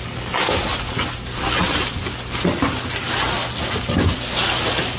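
Clear plastic packaging bag crinkling and rustling as it is torn open by hand, with a loud crackle just under half a second in and scattered clicks of the plastic after it.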